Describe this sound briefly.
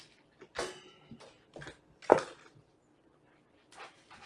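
Kittens playing and zooming around a room: irregular thumps, patters and scrabbling claws as they run across a hardwood floor and leap on a cat tree. The sounds come in scattered clusters.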